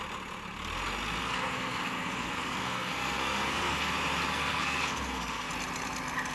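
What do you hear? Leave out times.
Sonalika tractor's diesel engine running steadily while working a tractor-mounted post-hole auger.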